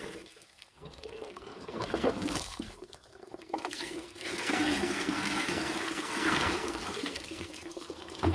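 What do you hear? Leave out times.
Water poured from a plastic basin into plastic containers, including a watering can.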